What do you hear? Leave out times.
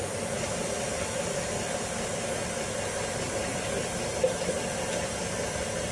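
Electric mixer motor running steadily while kneading egg pasta dough.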